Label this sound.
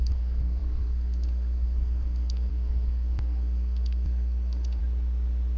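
computer mouse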